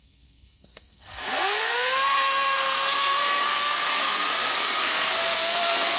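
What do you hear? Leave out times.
Ego 56-volt 16-inch brushless battery chainsaw spinning up with a rising whine and cutting through a cherry log, its pitch sagging a little as the chain bites.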